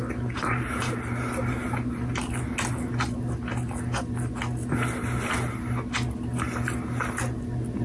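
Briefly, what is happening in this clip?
Close-up mouth sounds of a person biting and chewing a sandwich and fries, with irregular wet clicks and crunches, over a steady low hum.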